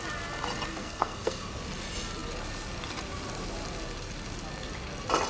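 Beaten-egg Thai omelette sizzling steadily as it fries in hot oil in a nonstick pan, with a few light spatula clicks about half a second in and a brief louder noise near the end.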